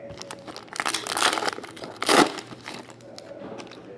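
Foil wrapper of a 2015/16 Upper Deck Artifacts hockey card pack crinkling as it is torn open, in two main bursts, about a second in and again just past two seconds.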